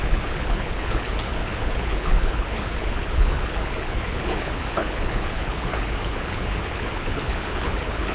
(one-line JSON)
{"title": "berlin, sanderstraße: unter balkon - the city, the country & me: under balcony", "date": "2012-06-05 02:30:00", "description": "the city, the country & me: july 17, 2012\n99 facets of rain", "latitude": "52.49", "longitude": "13.43", "altitude": "47", "timezone": "Europe/Berlin"}